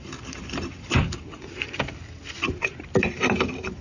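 Wrench tightening a -6AN flare fitting into an aluminium thermostat housing held in a vise: a few irregular sharp metal clicks and clinks, the loudest about a second in and several more around three seconds in.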